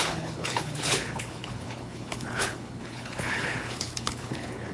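Small chisel blade scraping and clicking against a fish's skull bone, cutting in to reach the otoliths, in short scattered clicks over a steady low hum.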